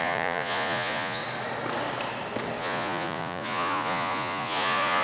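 Badminton rally: rackets striking a shuttlecock about once a second, each hit a sharp crack that echoes in a large hall, over a background murmur of voices.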